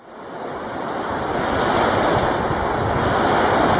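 Waves washing on a beach: a steady rush of surf that fades in from silence over the first two seconds.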